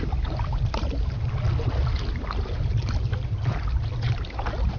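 Sea kayak paddled across calm water: irregular splashes and trickles of water from the paddle strokes, over a steady low rumble.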